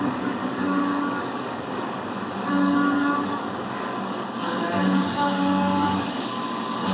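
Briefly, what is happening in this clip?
Tormach 770MX CNC mill roughing an aluminium workpiece on a fourth-axis rotary under coolant spray.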